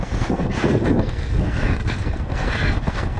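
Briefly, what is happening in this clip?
Horses galloping on turf, hoofbeats under heavy wind buffeting the microphone.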